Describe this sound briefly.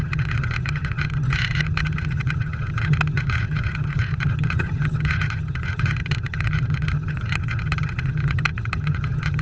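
Wind and road noise picked up by a bike-mounted action camera riding in a road-race pack: a loud, steady low rumble with a hiss of tyres on asphalt.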